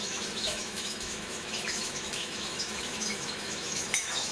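Oil hissing in a hot steel wok over a gas flame while a metal ladle spreads it, the ladle scraping and clinking against the wok, with a sharper clink about four seconds in.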